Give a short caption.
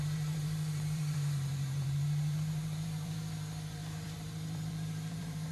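A 2000 Toyota Celica GT's 1.8-litre four-cylinder engine running.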